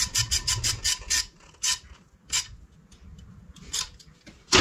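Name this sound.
ratchet wrench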